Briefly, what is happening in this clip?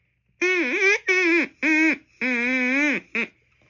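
Drinking-straw reed whistle blown in a run of reedy notes.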